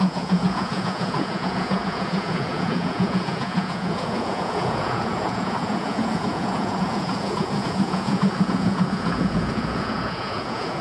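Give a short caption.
Steam locomotive C11 325 and its coaches running at speed on the track beside the road, a steady train running noise with some rail clatter. It is mixed with the tyre and engine noise of a Mitsubishi Lancer Evolution IX MR driving alongside.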